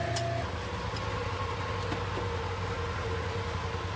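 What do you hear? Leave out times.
Polaris RZR Trail S 1000's twin-cylinder engine running steadily, heard from inside the open cab.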